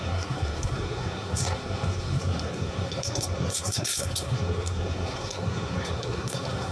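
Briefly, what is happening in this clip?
Plastic shrink wrap on a DVD case being cut open with a blade and handled: scattered, irregular clicks and crackles of plastic, over a faint steady hum.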